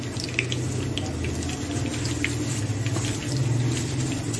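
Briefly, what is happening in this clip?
Chapli kabab patty frying in hot oil on a tawa: a steady sizzle with many small scattered pops and crackles of spattering oil, over a low steady hum.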